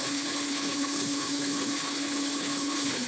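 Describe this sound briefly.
Vitamix blender blending a smoothie of frozen blueberries, banana and hemp milk.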